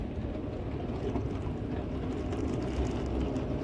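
Steady low rumble of an airport moving walkway and the concourse around it, with a few faint ticks.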